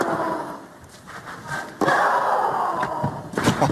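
Tennis match sound: a few sharp racket-on-ball hits over arena crowd noise, the crowd noise fading then starting again abruptly about halfway through.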